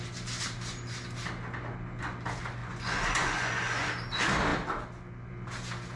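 Cordless drill running briefly as it drives a self-tapping screw into the aluminium garage door panel, then a single loud thump that rattles the door panel.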